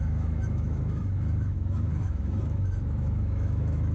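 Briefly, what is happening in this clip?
Side-by-side UTV engine running steadily under way, heard from the cab, with a few light knocks from the rough trail.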